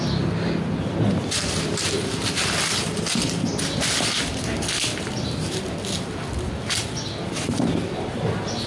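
Two kittens play-fighting: faint scuffling and rustling of their paws and bodies against the tiled floor and a cloth, in short irregular bursts, busiest in the first half.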